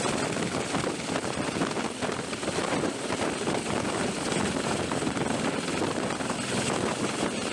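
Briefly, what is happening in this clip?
Sikorsky CH-53E Super Stallion heavy-lift helicopter, with its three turboshaft engines, hovering close overhead and lifting an externally slung vehicle: loud, steady rotor noise with a pulsing blade beat throughout, and rotor downwash blowing across the microphone.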